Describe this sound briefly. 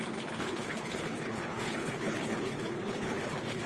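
Steady outdoor background: indistinct voices over a continuous engine hum, with faint scattered clicks.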